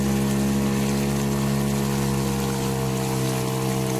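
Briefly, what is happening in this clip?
Small outboard motor on a fishing kayak running steadily under way, an even hum, with water rushing past in its wake.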